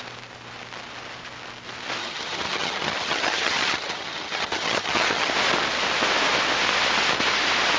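Steady rain, an even hiss that grows louder about two seconds in and cuts off suddenly near the end.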